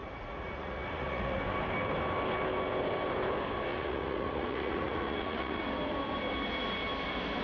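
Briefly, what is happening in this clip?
Airbus A380's four Rolls-Royce Trent 900 turbofans at climb power as the airliner passes overhead after takeoff.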